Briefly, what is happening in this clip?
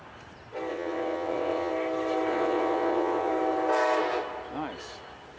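Horn of an approaching Amtrak Pacific Surfliner train.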